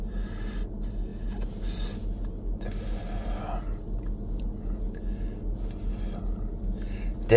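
A man breathing and drawing on a cigarette, with short breathy puffs every second or so over a steady low hum. Near the end a loud, long, chant-like sung note starts.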